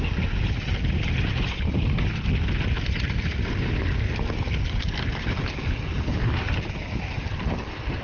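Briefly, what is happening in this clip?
Wind buffeting the microphone over the rolling noise of mountain bike tyres on a dirt trail, with scattered clicks and rattles from the bike.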